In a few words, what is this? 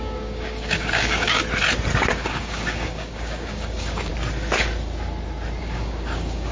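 dog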